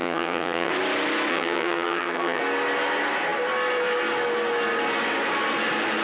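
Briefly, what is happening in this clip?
Vintage racing cars passing at speed one after another in a road race, their engine notes gliding up and falling away as each goes by.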